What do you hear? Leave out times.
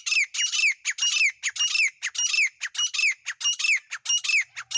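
Grey francolin calling.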